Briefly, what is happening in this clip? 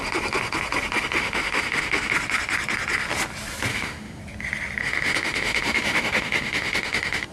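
Wooden edge slicker rubbed quickly back and forth along a leather edge, a scratchy rubbing in rapid strokes: hand-burnishing the freshly dyed edge.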